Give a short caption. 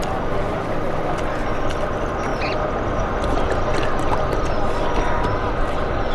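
Steady background noise with voices mixed in.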